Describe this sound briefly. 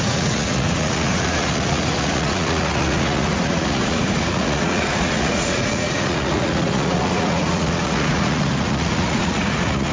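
Motorcycle riding in city traffic: a steady engine hum under a continuous rushing noise of wind and road. The level stays even throughout, with no sudden sounds.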